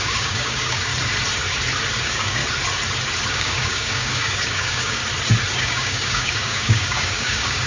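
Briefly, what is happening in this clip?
Steady hiss of water running in a small tiled bathroom.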